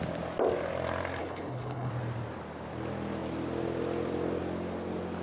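A sharp click about half a second in as the BSA SuperSport .177 break-barrel air rifle is reloaded, then a faint steady engine drone in the background, and right at the end a sharp crack as the rifle fires.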